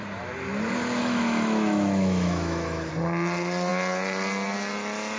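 Rally car engine at racing speed. Its note climbs about half a second in, then falls away as the car slows, and after a brief break holds steady as it pulls on.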